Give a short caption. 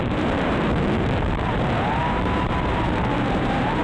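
FPV racing quadcopter motors whining under a loud, steady hiss, their pitch rising, holding and falling several times as the throttle changes.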